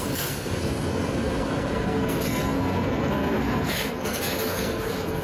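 Indian Railways electric locomotive and its passenger coaches rolling past close by as they pull into the platform: a steady rumble of wheels on rail with a few clanks over the rail joints and a faint steady squeal.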